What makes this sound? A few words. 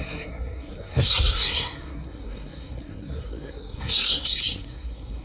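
goldfinch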